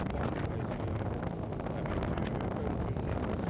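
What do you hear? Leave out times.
Strong wind blowing across the microphone, a steady loud rumble.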